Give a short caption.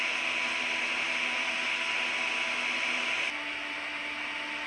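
Steady hiss with a faint electrical hum of several steady tones.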